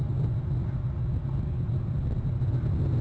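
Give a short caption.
Steady low rumble at an even loudness, with no distinct calls or knocks standing out.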